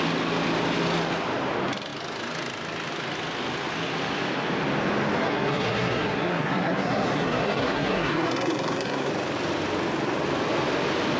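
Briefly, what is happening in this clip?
Go-kart engines running as several karts race around the track, their sound swelling and fading as they pass.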